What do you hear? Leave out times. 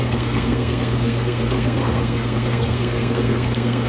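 Breaded white bass frying in oil in a pan, a steady faint sizzle, over a steady low hum.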